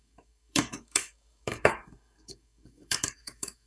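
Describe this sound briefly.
A run of sharp, irregular clicks and taps, about eight of them, as a metal pry tool lifts the charging-port subboard out of the Nokia X20 smartphone's frame.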